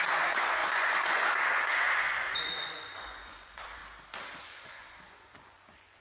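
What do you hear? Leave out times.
Table tennis rallies: the plastic ball clicks sharply off the bats and the table in quick runs, and shoes give short high squeaks on the wooden hall floor.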